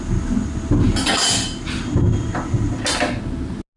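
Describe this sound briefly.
Kitchen handling noises: a few dull knocks and clatters of dishes.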